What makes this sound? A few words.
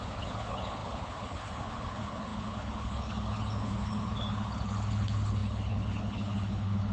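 road traffic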